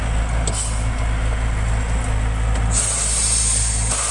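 Truck engine running steadily, heard from inside the cab, with a hiss about three seconds in that lasts about a second.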